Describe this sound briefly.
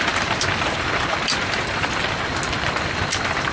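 Steady rain, a soft even hiss, with about four sharp clicks spread through it.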